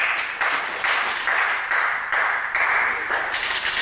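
Gymnastics parallel bars rattling and knocking under a gymnast's swings, with sharp clacks about two a second, each followed by a short rattling ring.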